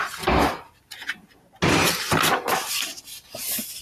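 Paper rustling as the pages of a picture book are turned and handled. It comes in two bursts: a short one at the start and a longer one about two seconds in.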